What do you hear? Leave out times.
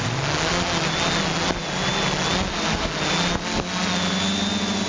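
Quadcopter's electric motors and propellers humming steadily, heard close from the GoPro mounted on the craft, the pitch wavering slightly up and down.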